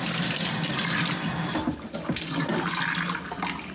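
Kitchen faucet running water into the sink, with a short break about one and a half seconds in and a sharp knock about two and a half seconds in; the flow fades out near the end.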